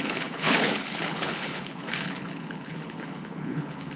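Plastic packaging and bubble-wrapped kit parts rustling and crinkling as they are handled, with the loudest rustle about a second in.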